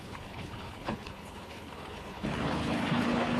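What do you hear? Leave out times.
Mercury outboard motor running at low speed.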